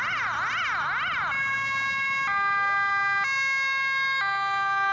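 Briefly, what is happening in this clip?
Emergency vehicle sirens of police cars and an ambulance on a call, over road rumble. The sirens switch back and forth between a fast up-and-down yelp and a stepped pattern of steady tones.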